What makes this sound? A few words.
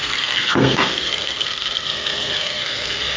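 gear motor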